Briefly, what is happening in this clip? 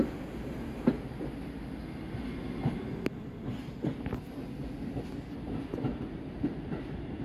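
NYC subway R62A train pulling away and receding down the track. A steady rumble is punctuated by sharp clacks of wheels over rail joints, and the sound fades gradually as the train draws off.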